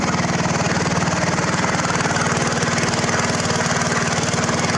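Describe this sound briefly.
Poulan riding lawn mower engine running steadily as the mower is driven, a fast, even run of firing pulses.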